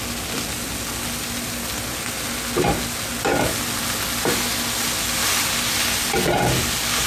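Vegetables sizzling steadily in olive oil in a skillet as carrot ribbons are added and stirred in with a wooden spatula. A few sharp knocks of the spatula against the pan come from about three seconds in.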